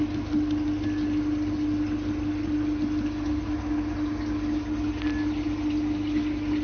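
Aquarium air pump humming steadily while an airstone bubbles air up through the tank water, with one light tick about five seconds in.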